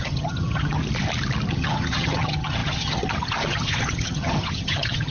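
Floodwater splashing and sloshing as someone moves through it: many small irregular splashes over a steady low rumble.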